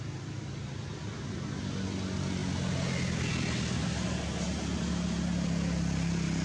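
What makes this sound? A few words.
vehicle engine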